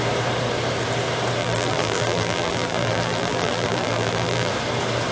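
Steady low hum with an even hiss: indoor room background noise, with a few faint small clicks of people chewing fried fish.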